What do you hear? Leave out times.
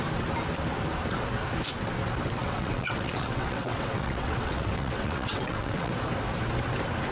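Eating sounds: chewing and small wet mouth clicks as fish is picked apart by hand and eaten.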